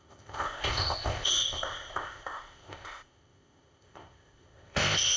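Table tennis rally: a quick run of sharp, ringing pings as the ball is struck by rackets and bounces on the table. After a short pause, a loud hit near the end starts the next rally.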